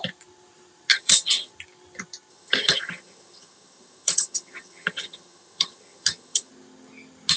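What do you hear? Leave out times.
Scattered sharp clicks and light taps of small hand tools and parts being handled on a circuit board and workbench.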